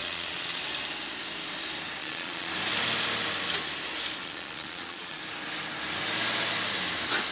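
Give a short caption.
Diesel engines of a Tata LPT truck and a Farmtrac 6055 tractor revving up and down again and again, straining under load as they pull against each other, with spells of hissing.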